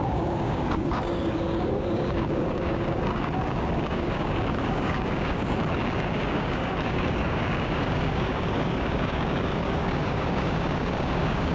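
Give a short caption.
Unlimited hydroplane's Lycoming T55 turbine engine running at racing speed, heard onboard as a steady, loud, dense rush.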